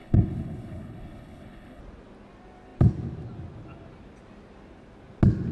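Three steel-tip darts striking a Unicorn bristle dartboard one after another, each a single sharp thud with a short decay, about two and a half seconds apart.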